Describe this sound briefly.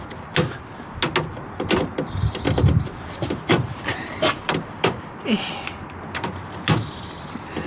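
Irregular metallic clicks, taps and knocks of a hand tool working at the bonnet catch's drilled rivets on the car's front slam panel. The rivets are spinning in their holes instead of drilling out, and no drill is running.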